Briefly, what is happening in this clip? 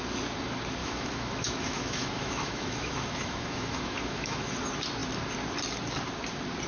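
Chopsticks clicking against tableware and a cabbage leaf being handled as a cabbage wrap is folded.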